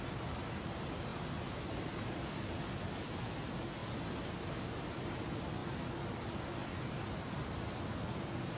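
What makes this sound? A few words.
cricket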